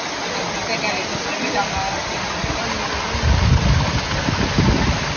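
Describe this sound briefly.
Small waterfall pouring into a rock pool: a steady rush of falling water.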